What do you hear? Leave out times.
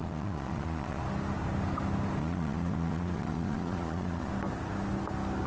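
V8 engine idling steadily with an even low hum, a few faint clicks over it. It is likely the truck's 307 cubic-inch small-block.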